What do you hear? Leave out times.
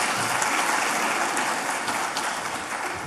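Theater audience applauding.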